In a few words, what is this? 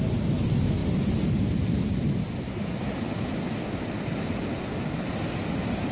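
flood river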